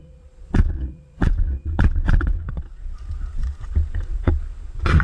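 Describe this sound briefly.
Irregular knocks and thumps from a rifle and gear being handled close to a GoPro in its housing, over a steady low muffled rumble.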